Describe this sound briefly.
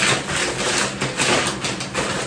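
Brown kraft paper crinkling and rustling in irregular bursts as a wrapped package is pulled open by hand.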